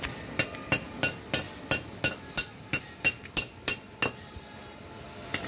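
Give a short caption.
A small steel hammer striking an arc-weld bead on a square steel tube to knock off the slag.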